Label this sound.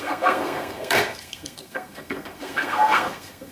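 plexiglass scoring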